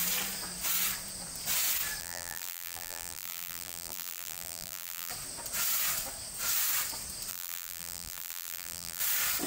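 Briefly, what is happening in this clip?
Short-handled bundle broom sweeping a packed-earth yard.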